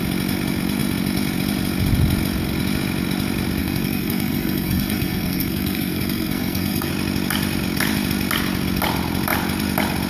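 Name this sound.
chainsaw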